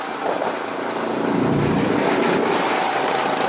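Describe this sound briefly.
Small go-kart engine running steadily as the kart is driven around the track.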